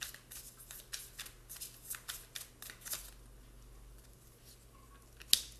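Tarot deck shuffled by hand, a quick run of card clicks for about three seconds that then thins out. Near the end comes one louder, sharp snap as a card is dealt onto the spread on the wooden table.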